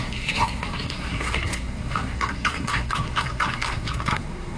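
Hot water being poured into a mug of instant coffee powder, followed by a stirrer clicking against the sides of the mug as the coffee is stirred, about five light ticks a second.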